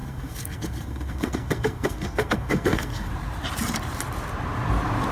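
Cardboard box of an LED headlight bulb kit being opened by gloved hands: a quick run of light clicks and taps in the middle, over a steady low rumble.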